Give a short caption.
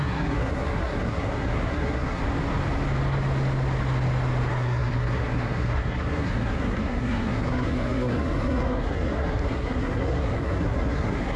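2022 Yamaha XSR900's CP3 inline three-cylinder engine running at a steady ride, its note holding and slowly rising and falling. Heavy wind rush on the microphone runs under it throughout.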